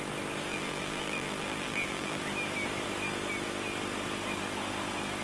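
Game-drive vehicle's engine idling steadily, a low even hum. Faint short high chirps repeat over it.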